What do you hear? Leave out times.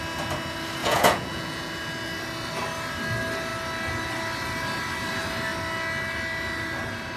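Roll-forming machine for corrugated metal roofing sheets running with a steady hum of several held tones.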